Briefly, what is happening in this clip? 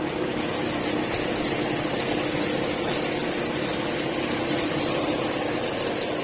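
Breaded cheese sticks frying in hot oil in a pan, with a steady, even sizzle.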